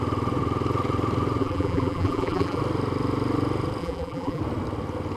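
Yamaha FZ25 motorcycle's single-cylinder engine running steadily at low speed as the bike rolls along a street. It eases off a little about three and a half seconds in.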